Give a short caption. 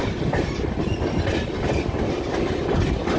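Express passenger train running, heard close from an open coach doorway: a steady rumble with wheels clattering over rail joints.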